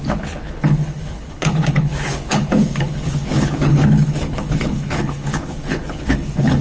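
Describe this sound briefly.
Light clicks and rubbing of plastic parts as the levers and holder are fitted into a Geberit concealed-cistern actuator frame.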